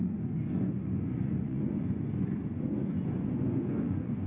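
Several motorcycle engines running together, a steady loud rumble whose pitch rises and falls as the bikes rev.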